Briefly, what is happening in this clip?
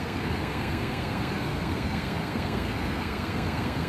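Senga Falls, a large waterfall plunging into a rocky pool, rushing steadily as a dense, even roar of falling and churning water.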